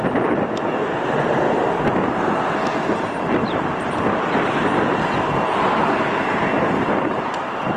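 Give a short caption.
Jet engines of a Delta Boeing 767 on final approach with its gear down: a steady rushing roar with a faint whine, swelling a little as the airliner nears. Gusty wind on the microphone is mixed in.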